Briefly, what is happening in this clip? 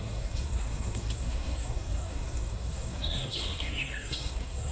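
Nature ambience.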